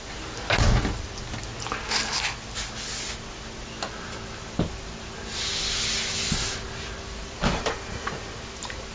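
A door shutting with a loud thud about half a second in, followed by brief rustling and two lighter knocks later on.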